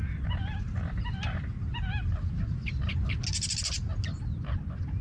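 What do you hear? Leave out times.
Golden retriever whining in short, wavering cries, eager and restless while held on a stay.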